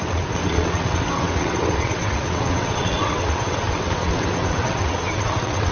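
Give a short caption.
A steady, high-pitched chorus of trilling insects, with faint, scattered bird chirps.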